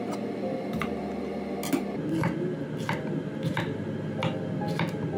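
Light, sharp taps of kitchenware on a hard surface, about eight in an even run, roughly one every two-thirds of a second.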